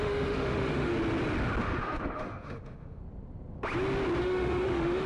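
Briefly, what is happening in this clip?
Electric motor and gears of a remote-control car whining loudly, the pitch wavering up and down with speed.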